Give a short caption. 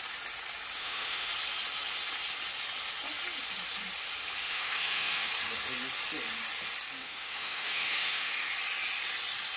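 Boneless chicken thighs sizzling in hot olive oil in a cast iron pan. The sizzle is a steady hiss that swells several times as more pieces are laid into the oil.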